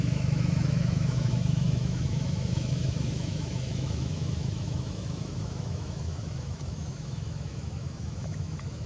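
Steady low rumble of a running motor, easing off slightly over the seconds.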